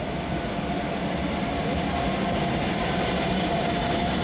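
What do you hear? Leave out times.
Electric-hauled InterCity train rolling along the platform, wheels and coaches running on the rails with a steady traction hum.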